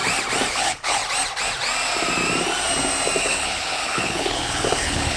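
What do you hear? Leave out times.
Power drill spinning a small paint-mixer paddle through drywall joint compound in a plastic bucket, whipping the mud smooth. After a brief pause the motor revs up and eases off several times in quick succession.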